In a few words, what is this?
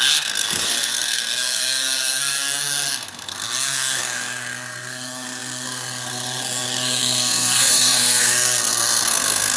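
RC boat engine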